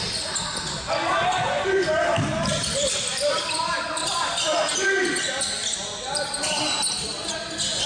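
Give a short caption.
Basketball game on a hardwood court in a large hall: the ball bouncing as it is dribbled, with players' and spectators' voices calling out throughout.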